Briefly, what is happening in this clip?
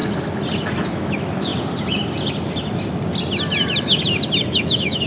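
Birds chirping and calling over a steady outdoor background noise.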